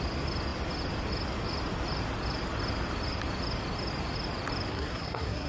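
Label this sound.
cricket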